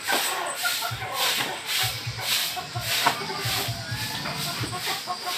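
Chickens clucking, over a hiss that pulses about twice a second and a low thrum that comes and goes from about a second in.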